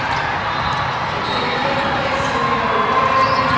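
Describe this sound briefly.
Busy indoor volleyball hall: balls being hit and bouncing on several courts, with background chatter from players and spectators, all echoing in the large room.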